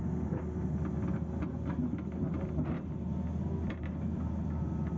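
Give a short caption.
Tata Hitachi hydraulic excavator's diesel engine running steadily under load, with scraping and irregular knocks as the bucket digs into rocky soil and dumps it.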